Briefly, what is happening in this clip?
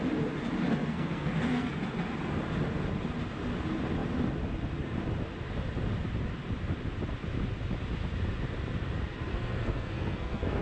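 Rhaetian Railway passenger train running on the Bernina line, heard from outside a carriage window: a steady rumble of wheels on rail with wind on the microphone.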